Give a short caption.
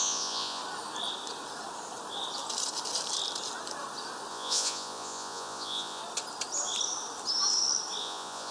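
Small songbirds at a feeder.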